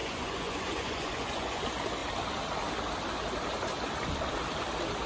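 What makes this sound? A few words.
stream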